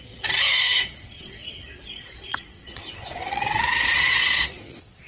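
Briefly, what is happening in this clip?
Animal calls.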